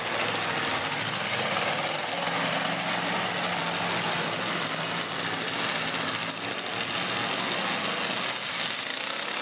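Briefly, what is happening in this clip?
Engines of many demolition derby cars running and revving together, a loud steady din with revs rising and falling.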